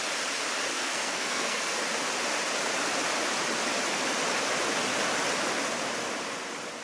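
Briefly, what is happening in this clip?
Small mountain stream cascading over rocks.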